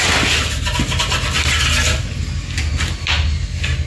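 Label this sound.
scraping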